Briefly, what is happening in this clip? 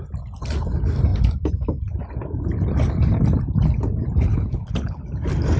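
Water lapping and splashing against a raft being paddled across a lake: irregular small splashes over a low, uneven rumble.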